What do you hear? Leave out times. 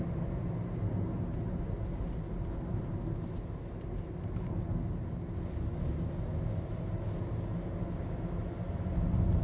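Cabin noise of a Maruti Suzuki Baleno being driven: a steady low rumble of engine and road.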